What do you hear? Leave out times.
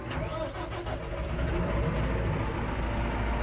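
Massey Ferguson 6713 tractor's diesel engine being started from inside the cab.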